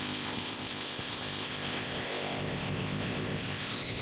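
Cordless drill running steadily under load as it drives a 10 mm combination drill-tap into pre-drilled half-inch steel plate, cutting the thread easily; the motor stops about four seconds in.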